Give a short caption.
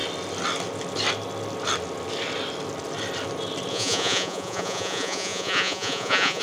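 Mustard-paste masala bubbling and sizzling in oil in a non-stick kadai, being fried down until the oil separates.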